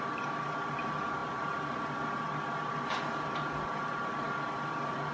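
16-bay rack-mount RAID disk array (a Promise VTrak rebrand) running with its cooling fans settled down to idle speed after power-on: a steady whir with a thin high whine, quieter than at startup but plainly audible.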